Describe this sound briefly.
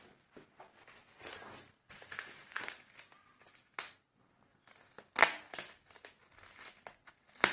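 Bubble wrap being cut and pulled off a cardboard box: irregular plastic crinkling and rustling, with scattered sharp crackles.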